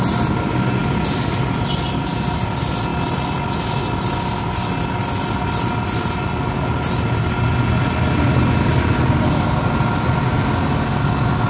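Compressed-air spray gun hissing in quick on-off bursts, stopping about six and a half seconds in, over the steady hum of an air compressor running.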